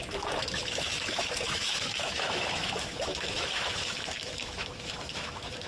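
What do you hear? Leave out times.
African elephants drinking at a waterhole: water trickling and splashing as their trunks dip into the water and draw it up, with many small splashes scattered through a steady running-water hiss.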